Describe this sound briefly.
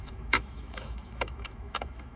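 Flat screwdriver prying behind the plastic climate-control panel in a 1987 Toyota Cressida dash, giving a series of short sharp clicks and ticks of metal on plastic trim and clips.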